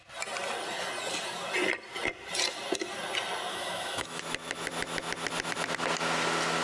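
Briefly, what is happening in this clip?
Hammer striking a steel chisel to chop mortises in a block of red hardwood.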